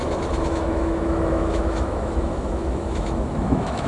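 Engines of a Boeing 737 MAX airliner at takeoff thrust as it climbs away: a steady jet rumble with a held hum running through it. Near the end it changes to a rougher rumble.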